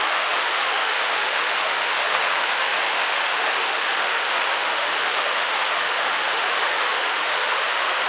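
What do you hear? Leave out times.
River water running over rocks in shallow rapids, a steady, even rush.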